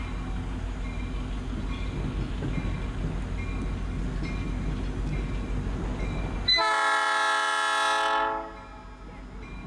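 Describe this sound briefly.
Diesel locomotive air horn blowing the grade-crossing signal: two long blasts, a short one and a final long one, over the low running of the approaching engine.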